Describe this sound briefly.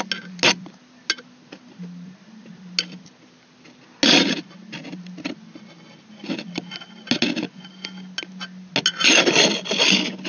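Irregular bursts of scraping and rubbing: handling noise from tongs and a hand working inside a plastic tarantula enclosure, against its web and shed skin. A faint steady low hum runs underneath.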